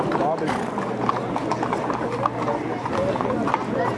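Hooves of several Camargue horses clip-clopping on the street in an irregular patter, over the chatter of a crowd of many voices.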